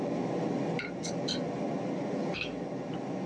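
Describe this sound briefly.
Steady rushing hum of a propane forge burner.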